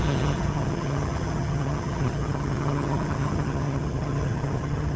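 Yamaha Jog scooter-based mini bike on the move, its small engine running under a steady rush of wind noise on the camera microphone.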